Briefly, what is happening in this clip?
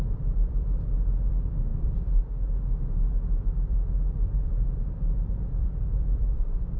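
Cabin noise of a Kia Optima SW 1.7 CRDi turbodiesel estate cruising: a steady low rumble of tyres, four-cylinder diesel engine and wind heard from inside the car.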